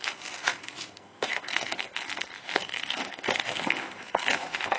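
Plastic packaging crinkling and rustling as a small speaker in its wrapping is pulled out of a cardboard box. It starts with a few light crackles, then grows denser and louder from about one and a half seconds in.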